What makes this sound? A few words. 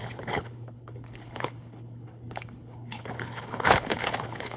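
chip bag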